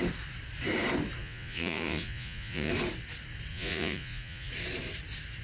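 Bottle jack's threaded top nut being screwed down by hand over the ram, a short metal scrape with each twist of the hand about once a second, fading after a few turns.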